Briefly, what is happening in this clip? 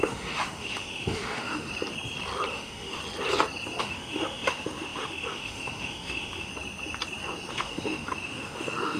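Close-up eating sounds as rice is eaten by hand: irregular wet chewing and smacking clicks. Under them, crickets chirp in a steady high drone.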